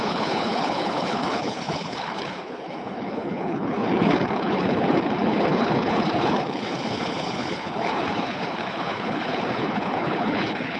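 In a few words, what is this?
wind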